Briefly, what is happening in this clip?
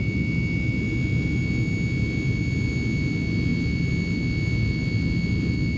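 Tupolev Tu-154M's rear-mounted Soloviev D-30KU-154 turbofan engines at takeoff thrust, heard from inside the cabin beside the engine. A steady loud roar with several high, steady whining tones above it as the airliner accelerates down the runway and lifts off.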